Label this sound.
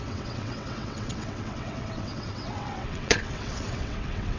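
fire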